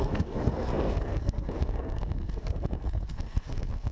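Wind buffeting the microphone, a loud low rumble, with many small clicks scattered through it.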